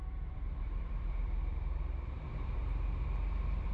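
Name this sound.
train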